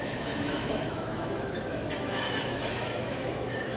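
Steady din of a busy buffet dining hall, with a brief clatter of utensils or dishes about two seconds in.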